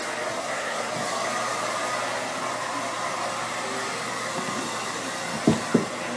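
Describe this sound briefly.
A steady hiss runs underneath.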